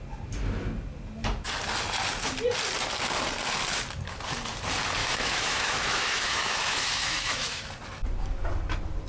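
Plastic wrapping on a pack of toilet paper crinkling and rustling as it is handled, with light knocks. Near the end a much louder low rumble with bumps comes in suddenly.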